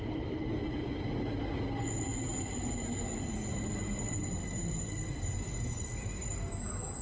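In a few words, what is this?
subway train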